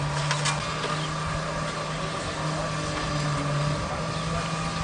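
Concrete mixer's engine running with a steady drone.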